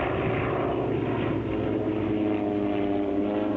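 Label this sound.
propeller airplane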